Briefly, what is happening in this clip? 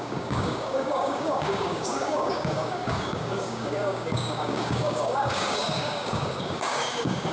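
A basketball dribbled and bounced on an indoor gym court, a run of sharp thuds, with short high sneaker squeaks as players run and cut. Players' voices call out in the echoing gym.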